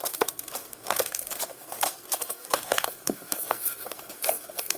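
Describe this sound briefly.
Plastic packaging of a Shopkins blister pack crinkling and crackling in quick irregular strokes as it is worked open by hand.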